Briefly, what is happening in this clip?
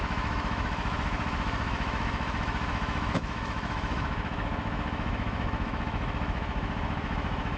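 Frontier OS27 bandsaw mill running steadily under its petrol engine while its band blade cuts along a Scots pine log.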